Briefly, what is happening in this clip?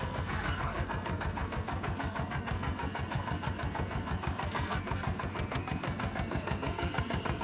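Stationary single-cylinder diesel engine running steadily with a rapid, even chug. An electric juicer motor runs underneath as carrots and beetroot are pressed into it.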